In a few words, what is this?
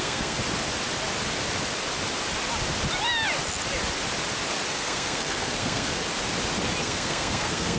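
wind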